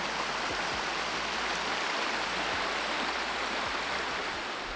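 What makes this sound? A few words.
river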